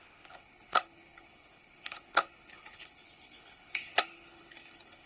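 Chopper1 splitting axe's hinged steel side wedges being worked by hand: a few sharp metallic clicks spread over several seconds, some leaving a brief ring.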